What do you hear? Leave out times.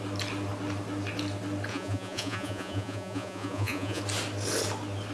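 Eating with chopsticks from a ceramic bowl: scattered light clicks of the chopsticks and chewing.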